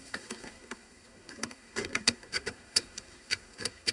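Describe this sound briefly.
Irregular sharp clicks and light rattling of a plastic brake pedal switch being pushed into its bracket and twisted to lock, with soft knocks and rustling from hands working around the pedal.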